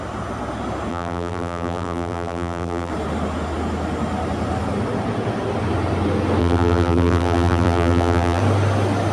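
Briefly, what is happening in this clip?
Class 43 HST diesel power car pulling a train out of the station, its MTU V16 diesel engine giving a low steady drone under load.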